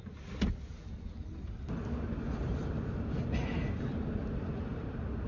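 Road and engine rumble heard from inside a taxi's cabin as it drives. The rumble steps up and grows louder a little over one and a half seconds in, and a single sharp knock comes about half a second in.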